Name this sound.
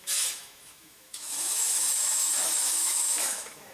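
robot motors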